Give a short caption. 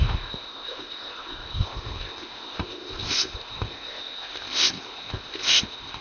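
Fly line being stripped in by hand through the rod guides.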